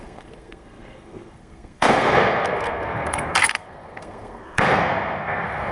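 Two shots from a hunting gun, nearly three seconds apart, each followed by an echo that fades over a second or more.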